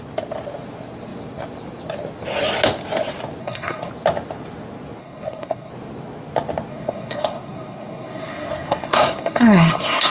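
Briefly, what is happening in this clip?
Paper being trimmed on a sliding paper trimmer and handled.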